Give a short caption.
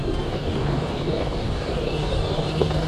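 Steady low rumble and wind noise of a slow-moving vehicle.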